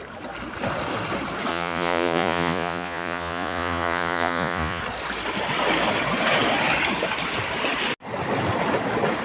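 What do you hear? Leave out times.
Small sea waves lapping and splashing against shoreline boulders.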